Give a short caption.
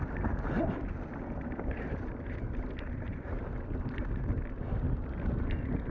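Wind buffeting an action camera's microphone and tyres rumbling over a dirt trail as a mountain bike descends at speed, with repeated rattles and knocks from the bike over bumps.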